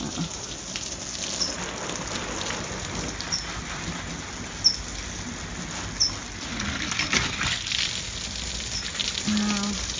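Garden hose spraying water over plants and soil, a steady hiss and patter.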